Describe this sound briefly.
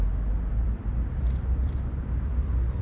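Wind rumbling on the microphone outdoors, a steady low buffeting with an even hiss over it, and a few faint clicks.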